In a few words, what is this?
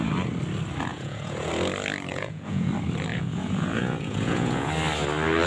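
dirt bike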